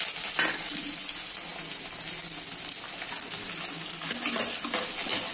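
Chopped onion, garlic and curry leaves frying in hot oil in a clay pot: a steady sizzling hiss with a few sharp clicks. A steel spoon stirs the pot near the end.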